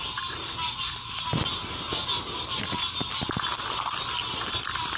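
Footsteps crunching irregularly on the ground, with scattered sharp clicks and crackles that come thicker about three to five seconds in.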